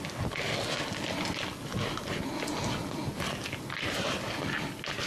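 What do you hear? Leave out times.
A stiff cream cheese mixture with shredded cheddar, bacon bits and green onion being stirred and scraped in a bowl: irregular soft squishing and scraping.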